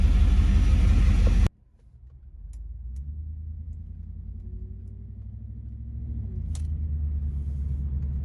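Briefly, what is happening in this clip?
Pontiac Firebird Formula Firehawk's 5.7-litre LT1 V8 idling loudly at the rear of the car.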